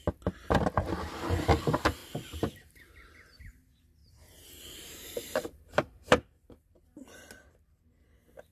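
Handling a beehive's white plastic pest tray against its wooden base: a flurry of clattering knocks and scrapes for a couple of seconds, then a few separate sharp knocks a few seconds later.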